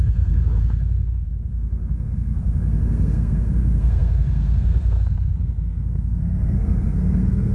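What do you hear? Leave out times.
ATV engine running, heard from the rider's seat as the quad rides along a dirt trail, with a steady low rumble.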